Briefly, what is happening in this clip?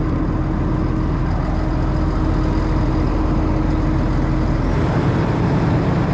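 Tractor diesel engine running steadily.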